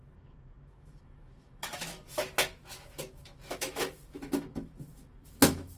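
A card box and its case being handled on a table: a run of clicks and knocks, then one loud thump near the end as the box is set down.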